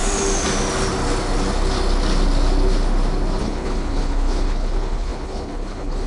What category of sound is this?
Soundscapes > Urban